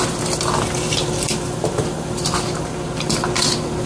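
Sliced onions dropped by hand into a wok, making faint soft patters and light clicks, scattered and irregular, over a faint steady hum.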